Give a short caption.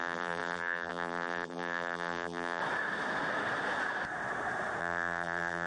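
Pool water splashing and churning from a swimmer's freestyle strokes, picked up by a waterproof camera's microphone right at the water's surface as a steady noise.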